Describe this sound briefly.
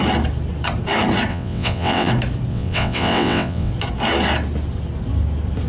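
Flat metal file scraping across the steel cutting edge of an auger bit, sharpening it by hand.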